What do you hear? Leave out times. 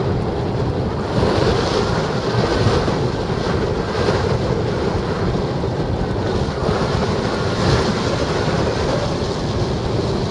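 Airflow rushing over the microphone of a camera mounted on a hang glider in flight: a steady wind rush, with a faint wavering whistle now and then.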